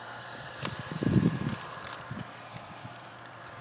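Onion plants rustling and crackling as a hand reaches in among the stalks to pull an onion. A short low rumble comes about a second in.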